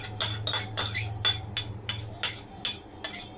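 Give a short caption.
Steel spoon clinking against stainless steel bowls while curd and water are stirred into ground sago.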